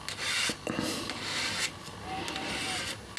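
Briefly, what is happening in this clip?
Plastic card drawn back and forth over a metal solder-paste stencil as a squeegee.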